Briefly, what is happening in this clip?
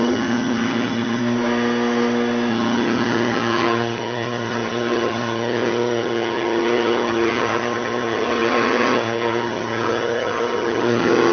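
CNC router spindle running at a fixed 12,000 RPM while a 1/8-inch aluminium routing bit cuts sheet aluminium: a steady machine hum and whine with the hiss of the cut.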